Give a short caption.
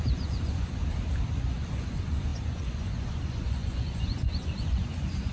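Outdoor ambience: a steady low rumble of wind on the microphone, with a few faint bird chirps now and then.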